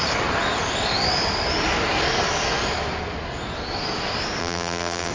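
Whine of a 1/10 Blaze D2 RC car's brushless motor, running sensorless, gliding up and down in pitch several times as the throttle is worked, over a steady hiss of tyres on concrete.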